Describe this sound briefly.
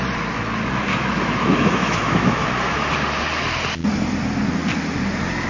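Sports-car engines in city traffic.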